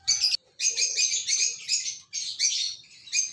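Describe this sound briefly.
Caged lovebirds chattering.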